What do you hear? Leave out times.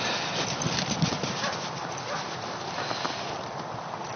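Footsteps on thin snow, soft and irregular.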